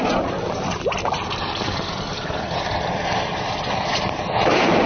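Lit fuse of two taped-together firecrackers fizzing and crackling, sputtering as it burns in a bowl of water. About four and a half seconds in, a sudden louder rush of noise breaks out.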